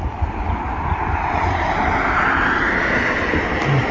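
A vehicle going by, a steady rushing sound that slowly swells and rises in pitch.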